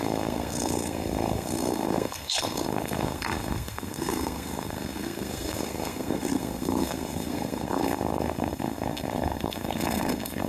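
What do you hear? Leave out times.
Ginger-and-white kitten purring steadily.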